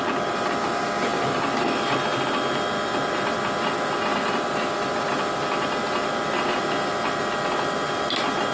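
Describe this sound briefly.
Power Macintosh 7500 running as it finishes booting: a steady whine of fan and drive with soft, irregular ticking from the hard drive working as the desktop loads.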